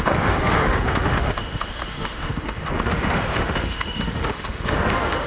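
A horse's hooves striking asphalt in a quick, regular clip-clop as it pulls a two-wheeled racing cart at speed, over a steady rushing road noise.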